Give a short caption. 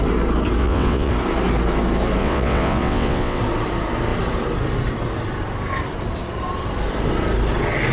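Road traffic.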